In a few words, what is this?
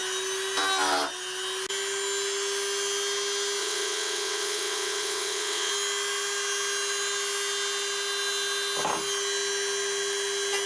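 power tools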